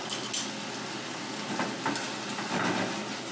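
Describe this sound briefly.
Baby corn and greens sizzling in a small black frying pan over a gas burner, with irregular metal clanks and scrapes as the pan is tossed on the grate and stirred with a utensil.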